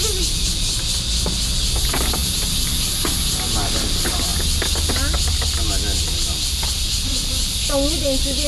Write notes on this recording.
In the parking lot, Off work, Traffic sound, Cicadas, birds sound